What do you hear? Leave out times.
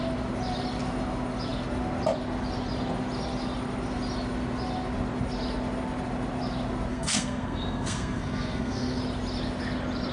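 A GO Transit bilevel push-pull train standing at the platform: a steady low hum from the idling train.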